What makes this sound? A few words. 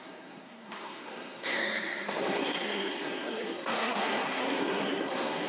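badminton racket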